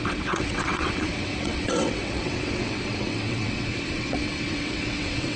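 Ice cubes dropped into a clear plastic blender cup: a few light clinks, then one sharp clack about two seconds in. A steady low hum runs underneath.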